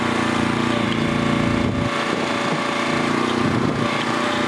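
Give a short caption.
Engine of a Central Machinery backhoe running steadily while its hydraulic bucket digs out around a tree stump.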